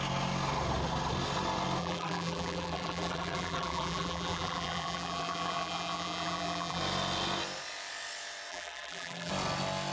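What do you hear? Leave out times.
Makita XVJ01Z 18-volt brushless barrel-grip jigsaw cutting through plywood, its blade reciprocating steadily.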